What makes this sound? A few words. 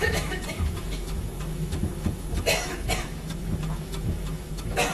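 clock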